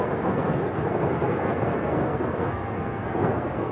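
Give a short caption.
An airplane passes with a steady engine roar.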